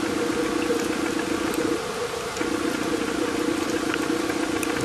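Steady motor hum heard underwater, with a few faint scattered clicks; the hum drops away briefly a little under halfway through.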